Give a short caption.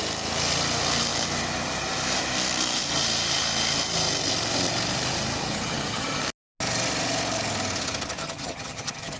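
Vermeer S800TX mini skid steer's engine running under load while the Branch Manager 38 Special hydraulic stump grinder wheel grinds into a large maple stump: a steady, loud mix of engine and cutting-wheel noise.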